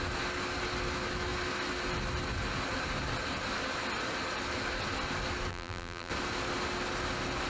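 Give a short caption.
Steady outdoor machinery hum and hiss over an uneven low rumble.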